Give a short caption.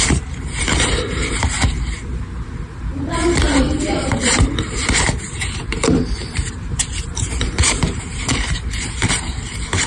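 Paper trading cards flipped one at a time from the front of a handheld stack to the back, each giving a faint slide and snap at irregular intervals, with a few sharper clicks.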